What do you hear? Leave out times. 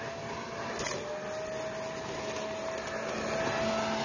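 Corded electric leaf blower-vacuum running in vacuum mode, sucking up dry leaves. Its motor gives a steady high whine, with leaves clicking and rattling through the intake tube.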